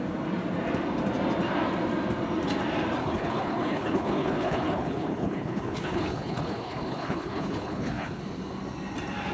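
Hamburg U-Bahn train rolling past over the station trackwork, a steady rumble of wheels on rail with occasional sharp clacks from rail joints and points. The noise eases slightly near the end as the last car passes.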